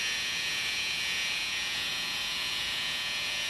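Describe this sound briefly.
An abrasive wheel on a robot-held grinder grinding the metal wall of an autoclave.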